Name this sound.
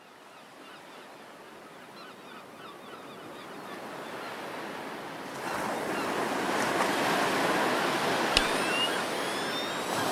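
ocean waves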